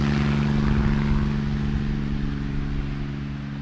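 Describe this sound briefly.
Dornier Do 27 single-engine propeller plane with its engine running.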